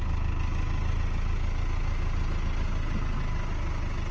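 Diesel tractor engine idling steadily with a low, even note.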